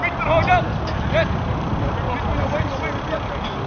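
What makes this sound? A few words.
players shouting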